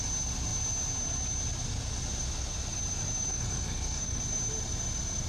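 Modified pulling tractor's engine running steadily at idle before the pull: a low rumble under a constant high-pitched whine.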